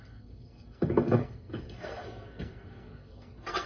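A dull clunk about a second in, followed by two fainter knocks.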